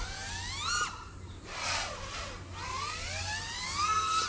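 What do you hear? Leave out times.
GEPRC Mark5 5-inch FPV quadcopter's motors and propellers whining, the pitch sweeping up and down again and again as the throttle changes.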